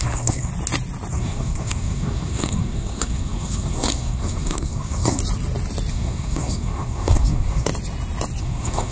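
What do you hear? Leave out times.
Cow grazing, tearing off mouthfuls of short grass.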